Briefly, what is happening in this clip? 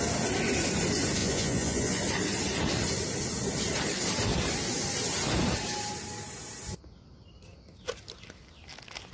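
Trenord electric passenger train running through the station close by: wheels on the rails, growing louder as it passes, with high wheel squeal over the rumble.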